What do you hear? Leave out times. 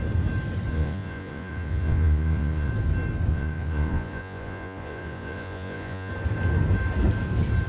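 Union Pacific intermodal train's double-stack container well cars rolling past at a grade crossing: a continuous rumble and clatter of wheels on rail. A steady high-pitched tone runs over it.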